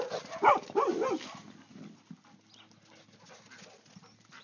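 Dogs barking in play, a quick run of three or four loud barks in the first second and a half, then quieter scuffling sounds.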